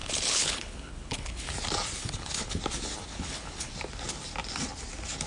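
Stiff paper photo cards and postcards being handled and fanned out: a burst of rustling in the first second, then faint scattered rustles and light taps of card edges.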